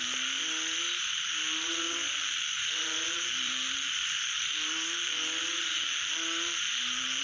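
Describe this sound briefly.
A chorus of many frogs calling after rain: short low croaks repeated rapidly and overlapping from several frogs, over a dense, steady high-pitched chorus.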